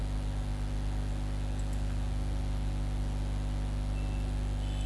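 Steady low electrical hum with a hiss over it, the background noise of the recording setup; no speech. Near the end come a couple of faint, short high tones.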